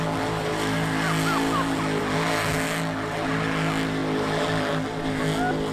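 Monster truck engine held at steady high revs under heavy throttle while the truck spins a donut in deep mud.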